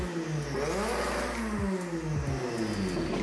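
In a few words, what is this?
car engine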